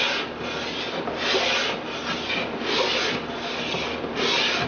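Steel part being hand-sanded flat on sandpaper stuck to a sheet of glass: four rasping strokes about a second and a half apart, the part turned a little between strokes.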